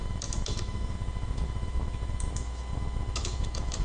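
Typing on a computer keyboard: a quick cluster of keystrokes about half a second in, a few scattered ones around the middle, and a fast run of keys near the end.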